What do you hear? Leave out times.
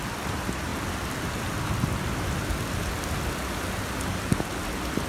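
Heavy rain pouring down steadily in a downpour, with a few short sharp taps.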